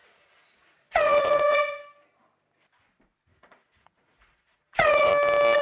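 Handheld compressed-gas air horn blown twice, about four seconds apart. Each blast is a loud, steady honk of just under a second.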